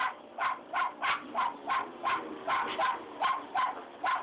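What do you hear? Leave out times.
A parrot imitating a dog's bark.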